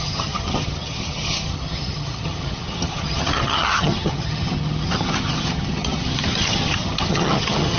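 Unboxing handling noise: cardboard box flaps and plastic packaging rustling and crackling as the hand mixer's parts are taken out, with louder bursts about three and a half seconds in and again near the end.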